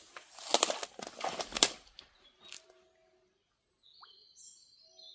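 Footsteps crunching on the forest floor for about two seconds, then stopping. Near the end a small bird gives short, high chirps.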